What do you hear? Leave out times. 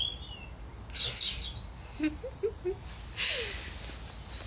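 Small birds chirping and twittering in short scattered calls, just after a held, wavering sung note ends.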